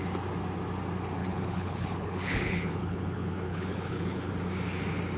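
Cardboard DVD box set being handled: a few soft rustles and rubs, about halfway through and again near the end, with a few light clicks, over a steady low hum.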